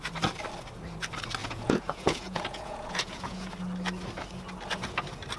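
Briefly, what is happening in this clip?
Mitre saw cutting through a reclaimed hardwood blank.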